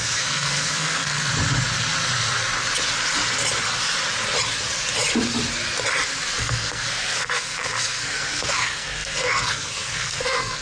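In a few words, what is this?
frying fish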